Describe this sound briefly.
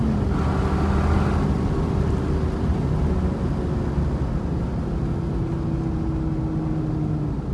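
Dodge Viper's V10 engine heard from inside the cabin, accelerating hard through the gears, its pitch climbing and dropping back at each shift.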